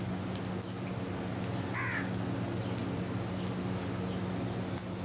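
House crow giving a single caw about two seconds in, over a steady low hum and hiss, with a few faint ticks.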